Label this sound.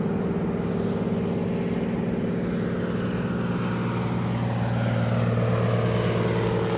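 airplane engine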